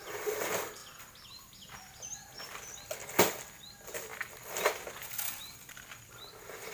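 Small birds chirping in short, high, repeated notes, with bursts of rustling and a single sharp click a little past the middle.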